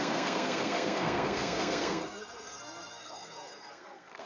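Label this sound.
crowd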